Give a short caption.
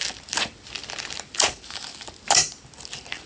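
Hands squishing, stretching and folding glossy slime mixed with foam beads, giving wet crackling, clicking and popping of trapped air. It comes in bursts with short pauses between.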